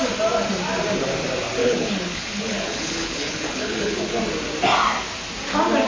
Str. Xenofontos, Corfu, Greece - Spirou Plaskoviti Square - Πλατεία Σπύρου Πλασκοβίτη
People are talking. A drill creates a low-fi soundscape.